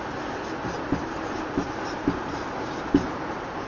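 Marker pen writing on a whiteboard: faint strokes with four short taps, spaced unevenly about a second apart, over a low steady hiss.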